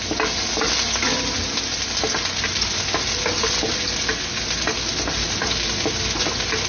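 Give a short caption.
Chopped onion dropping into hot oil in a wok and sizzling, stirred with a spatula that scrapes and taps the pan.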